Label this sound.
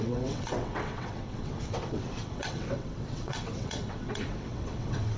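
serving tongs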